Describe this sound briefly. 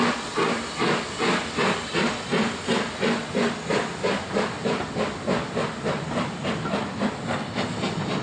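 BR Standard 4MT 4-6-0 steam locomotive starting away with its train: steam hisses from the open cylinder drain cocks.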